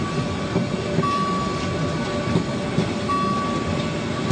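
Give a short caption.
Carriages of the Molli, a narrow-gauge steam railway, rolling slowly past with a steady wheel-and-rail rumble and scattered clacks.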